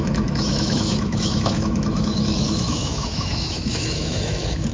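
Electric motors and geared drivetrains of scale RC crawler trucks whirring as they crawl over dirt and leaf litter.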